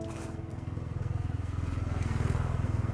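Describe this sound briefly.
A small motor-scooter engine idling, with a steady, rapid pulsing note.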